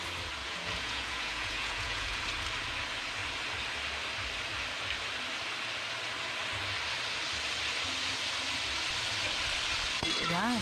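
Pork chop slices with onion and garlic frying in a steel wok: a steady sizzle that grows a little louder in the second half. A single sharp knock near the end.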